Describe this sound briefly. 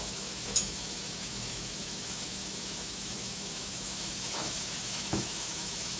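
Chicken searing in oil in a stainless-steel skillet, a steady sizzle.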